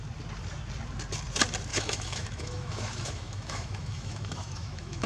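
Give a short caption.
Outdoor ambience over a steady low rumble.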